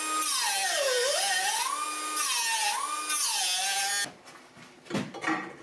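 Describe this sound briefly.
DeWalt angle grinder with a thin cutoff wheel cutting through steel, a loud grinding hiss over a motor whine that wavers and dips in pitch as the wheel is pushed into the cut.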